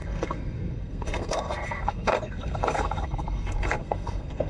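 Hollow plastic toy vehicles knocking and scraping together as a toy car is set onto a plastic toy truck's bed, with two sharp clacks about a third and halfway through.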